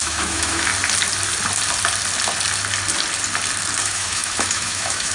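Diced onions sizzling in hot oil in an aluminium kadai, a steady frying hiss with scattered small crackles.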